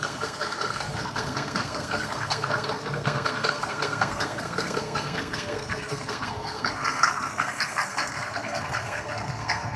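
Textured soya protein extrusion line running: a steady machine noise with fine clattering throughout.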